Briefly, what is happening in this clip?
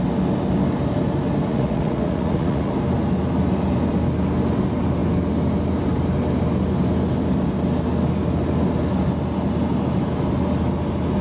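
Evektor EuroStar light aircraft's engine and propeller droning steadily in flight, heard inside the cabin with airflow noise.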